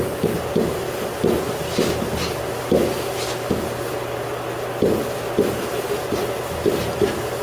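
Pen strokes tapping and knocking on a whiteboard as a chemical equation is written: about a dozen short, irregular taps over faint room hum.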